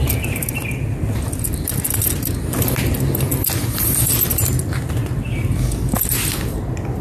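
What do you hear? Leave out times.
Footsteps and handheld-phone handling noise while walking with a dog on a concrete path, with scattered clicks and a few short bursts of light metallic jingling.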